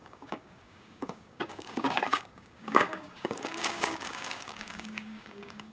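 Unboxing packaging being handled: a plastic-bagged accessory and the cardboard box inner tray crinkling and rustling as they are pulled out, in irregular bursts, with a sharp loud crackle about two and a half seconds in.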